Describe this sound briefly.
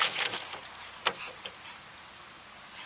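A Brittany spaniel digging with its front paws in shallow water in a plastic kiddie pool, making fast, repeated splashing strokes.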